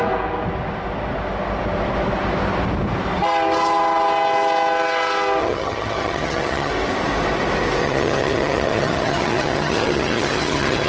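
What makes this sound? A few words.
freight train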